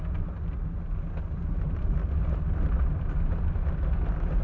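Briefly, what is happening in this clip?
Engine and road noise of a moving car, picked up by a dashcam's microphone: a steady, heavy low rumble.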